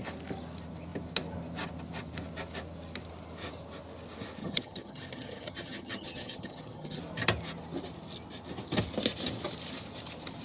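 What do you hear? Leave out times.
Irregular light clicks, taps and rustles of hand work at a car door's steel inner skin: self-adhesive foam strip being laid around the speaker aperture, with plastic connectors and wiring knocking against the metal, over a faint low hum.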